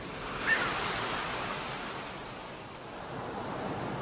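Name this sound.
ocean waves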